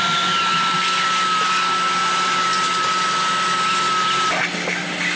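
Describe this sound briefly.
Wet vacuum drawing standing floodwater off a car's bare steel floor pan through a hose nozzle.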